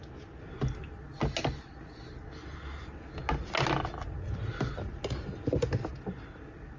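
Scattered light clicks and knocks of a plastic painting board being handled and turned on a tabletop, the loudest clatter about three and a half seconds in.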